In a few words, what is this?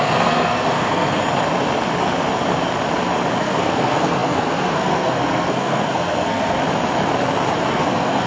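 gas burner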